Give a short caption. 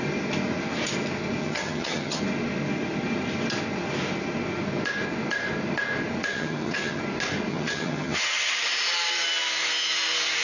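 A gas forge runs with a steady low rumble.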